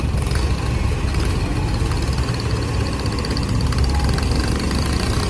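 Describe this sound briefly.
Road traffic passing close by on a wet road: a large coach and motorcycles going past.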